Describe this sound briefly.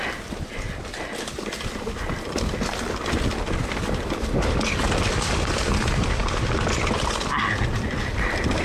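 Wind buffeting the bike-mounted microphone over mountain-bike tyres rolling on dirt and dry leaves, with frequent clicks and rattles from the bike on rough ground.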